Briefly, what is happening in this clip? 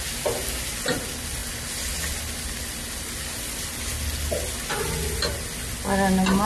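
Chicken drumsticks sizzling on a barbecue grill as a steady hiss while they are turned with metal tongs, with a few sharp clicks of the tongs on the grate.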